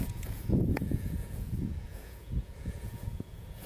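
A boot pressing a long steel nail down into grass turf as a ground stake: dull low thuds and one sharp click about a second in, over a low rumble.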